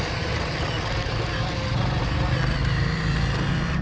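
Huina remote-control dump truck running across sandy ground: a steady mechanical whir with a low hum, the higher part of it cutting out about four seconds in.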